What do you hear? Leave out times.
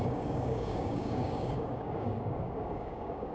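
A train running along the tracks.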